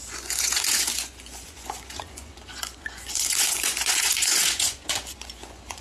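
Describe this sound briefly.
Packaging crinkling and rustling as it is handled, in two bouts.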